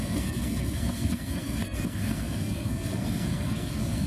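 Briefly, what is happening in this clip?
Wisconsin & Southern freight cars rolling past: a steady low rumble of steel wheels on the rails.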